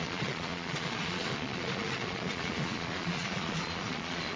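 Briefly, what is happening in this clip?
Freight train of bulk powder tank wagons rolling past, the wheels clattering over the rail joints in a steady run of clicks, with faint thin wheel squeals in the later part.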